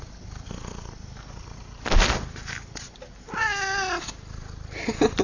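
A domestic cat gives one wavering meow about halfway through. Before it there is a single sharp thump, the loudest sound, and a few light clicks follow near the end.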